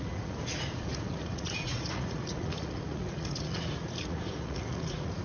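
A person chewing and eating cold noodles in sesame sauce, heard as scattered soft mouth clicks and smacks over a steady low hum.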